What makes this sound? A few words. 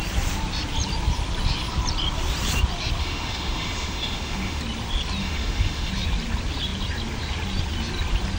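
animal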